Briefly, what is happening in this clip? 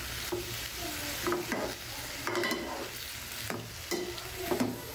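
A perforated steel ladle stirs and tosses noodles and vegetables in a stainless-steel pan, scraping and clinking against the metal at irregular intervals, over a steady sizzle from the pan.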